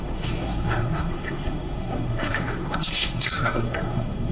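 A person quietly chewing a mouthful of Korean corn dog, then a short noisy slurp through a drinking straw about three seconds in. A steady low hum runs underneath.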